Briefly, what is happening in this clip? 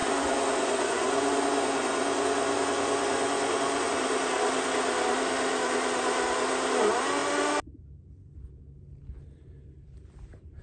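DeWalt battery-powered chainsaw running and cutting into a large log.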